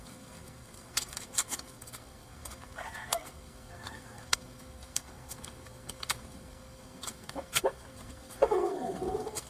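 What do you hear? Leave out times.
Scattered sharp clicks and taps of metal and plastic printer parts being handled and fitted, over a steady low hum.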